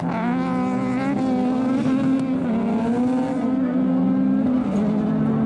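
Rallycross car engines racing at full throttle. The engine note climbs repeatedly and drops back as the cars shift up through the gears, over a steady lower drone.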